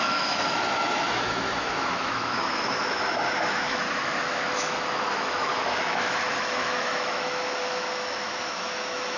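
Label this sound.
bus engine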